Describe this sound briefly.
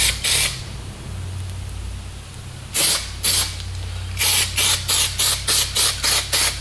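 Aerosol spray paint can sprayed in short, quick bursts.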